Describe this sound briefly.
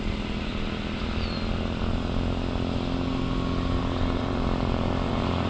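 Quicksilver MX ultralight floatplane's engine and propeller running on the water, steady and fairly even.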